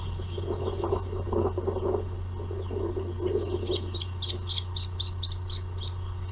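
Osprey giving a quick series of short, high whistled chirps, about nine notes in two seconds, starting about four seconds in. A steady low hum runs underneath, and a few dull low sounds come in the first two seconds.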